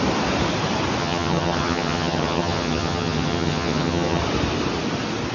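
Heavy downpour of rain and hail beating on the street and pavement, a loud steady rush.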